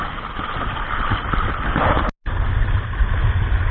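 Sea water splashing and slapping against a kayak's hull and outrigger float, with wind rushing over the microphone. The sound drops out for a moment a little past halfway.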